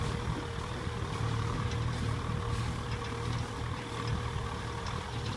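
Kubota M6040SU tractor's diesel engine running steadily under load while pulling a disc plough through dry soil, a steady low hum.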